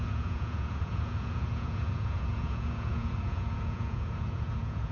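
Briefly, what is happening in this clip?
BNSF GE Evolution Series diesel locomotives and their freight cars rumbling steadily past on the rails.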